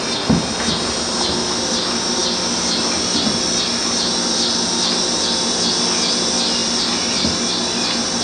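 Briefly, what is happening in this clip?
An insect, such as a cricket, chirping in a high, fast and even pulse.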